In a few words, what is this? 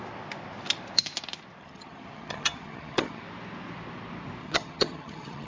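ratchet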